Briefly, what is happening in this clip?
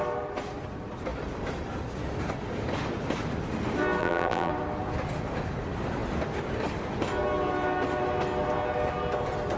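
GE C40-8 diesel freight locomotives running under power, their 16-cylinder engines a steady rumble.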